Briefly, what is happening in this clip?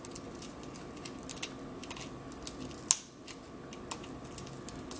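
A thin pry tool scraping and picking along the edge of an iPad's aluminium frame, working off adhesive residue: scattered small scrapes and clicks with a few sharper ticks, over a steady faint hum.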